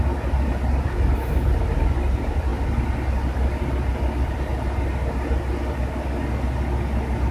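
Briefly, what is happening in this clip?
A steady, unchanging low mechanical rumble, like machinery or an engine running, with a noisy hiss over it.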